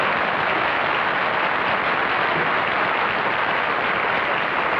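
Studio audience applauding, a dense steady clapping.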